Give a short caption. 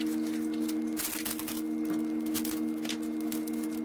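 Painter's tape being pulled and pressed down by hand along the edges of a panel.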